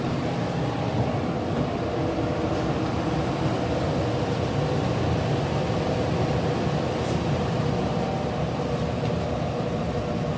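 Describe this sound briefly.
Minneapolis Blower Door Model 3 fan running steadily at speed as it depressurizes the house. The sound is an even whirring drone with a faint steady hum in it.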